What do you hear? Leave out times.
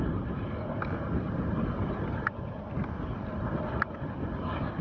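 WDM3A ALCo diesel locomotive hauling a passenger train, its engine running with a steady low rumble.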